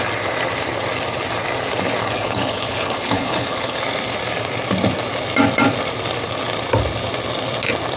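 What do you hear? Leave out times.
Chicken strips, mushrooms and onions sizzling in a hot pot as they are sautéed, with a wooden spoon stirring through them. A few sharp knocks stand out.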